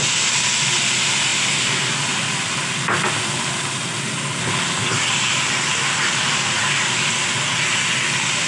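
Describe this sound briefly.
Marinated chicken pieces sizzling as they fry with shallots in a hot wok, stirred with a plastic spatula.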